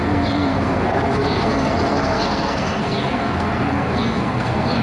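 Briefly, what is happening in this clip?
Small birds chirping repeatedly in short, high, sweeping notes and a brief buzzy trill, over a steady background of outdoor noise.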